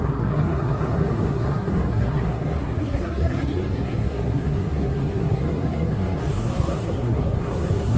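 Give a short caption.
Wind rumbling on the phone's microphone, with the faint steady buzz of the RC bird's electric motor and propeller flying overhead.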